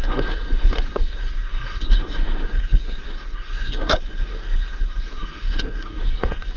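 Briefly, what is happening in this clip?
Paddle strokes from a stand-up paddleboard on calm water: the blade dipping and pulling, with water swishing and dripping off it in an uneven rhythm.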